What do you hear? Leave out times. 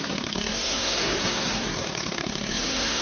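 Briggs & Stratton single-cylinder small engine running on a nitromethane fuel blend, its throttle blipped again and again.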